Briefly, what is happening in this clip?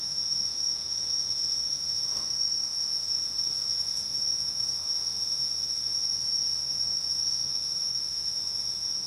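Crickets and other night insects trilling in one steady, continuous high-pitched tone.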